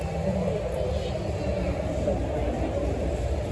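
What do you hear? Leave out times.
Indistinct chatter of a crowd over a steady low rumble, with no nearby voice standing out.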